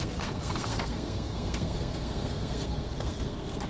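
Steady low hum inside an N700S Shinkansen car, with faint scattered clicks and taps.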